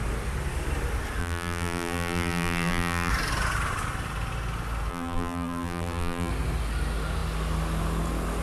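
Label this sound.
motor vehicle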